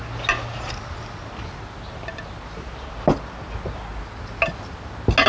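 A few sharp clicks and clinks of metal tongs against serving dishes as grilled chicken is handled, the loudest about three seconds in and a quick cluster near the end, over a low steady hum.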